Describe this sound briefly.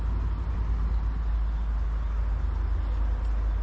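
Steady low rumble of a motor vehicle.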